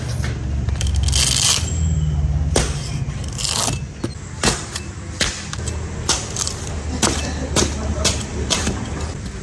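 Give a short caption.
A cleaver chopping into the husk of a young green coconut.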